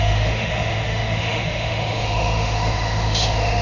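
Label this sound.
truck engine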